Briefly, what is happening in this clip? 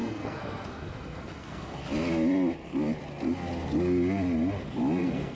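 Husqvarna TE 150 two-stroke dirt bike engine revving up and dropping off again and again as the throttle is worked.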